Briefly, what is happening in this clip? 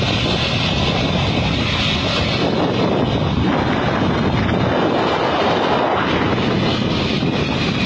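Rushing wind buffeting the microphone of a phone held out on a selfie stick from a moving motor scooter, with the scooter's engine and road noise underneath. Steady and loud, swelling with a few stronger gusts.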